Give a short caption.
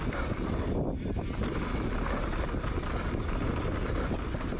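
Mountain bike descending a dirt trail at speed: steady rush of wind on the microphone over the rumble and clatter of tyres and bike on rough ground.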